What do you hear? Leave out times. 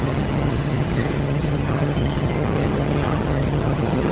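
Double-stack container freight cars rolling steadily over a steel railway bridge, a continuous rumble of wheels on rail.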